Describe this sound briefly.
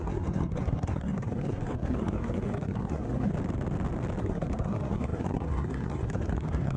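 Wind rushing over the microphone of a moving Indian Springfield motorcycle, with the bike's running and road noise beneath, at a steady cruising speed.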